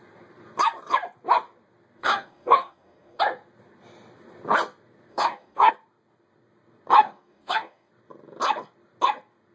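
Small dogs barking in play: about fourteen short, sharp barks, roughly one or two a second, some in quick pairs, with brief silent gaps between.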